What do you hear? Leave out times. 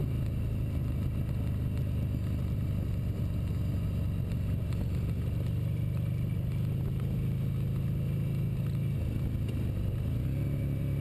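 Motorcycle engine running under way on a race track, heard from a camera mounted on the bike.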